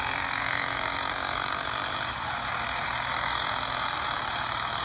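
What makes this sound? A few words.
kart engine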